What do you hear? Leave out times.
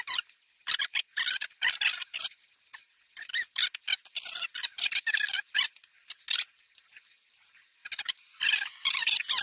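Quick, irregular scratching and rasping of a small green pad scrubbing grime off small steel shotgun parts.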